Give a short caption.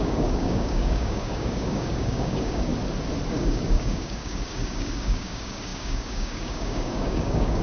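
Thunderstorm: steady rain hissing, with thunder rolling in several long low rumbles that swell and fade.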